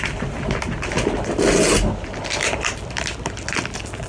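Pokémon booster pack wrapper being torn open and crinkled: quiet, scattered rustling, turning into a run of sharper crackles in the last two seconds.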